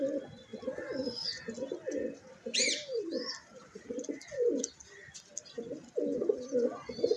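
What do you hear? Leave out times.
A flock of domestic pigeons cooing, many low overlapping coos, with faint high chirps above.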